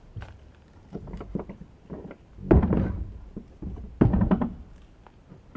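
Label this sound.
door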